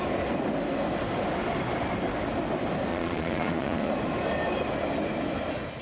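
Freight train of autorack cars rolling past close by: steady wheel and rail noise, easing off slightly near the end.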